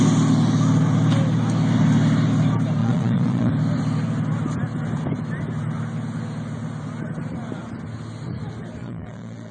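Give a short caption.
Single-engine piston tow plane going to takeoff power on an aerotow launch.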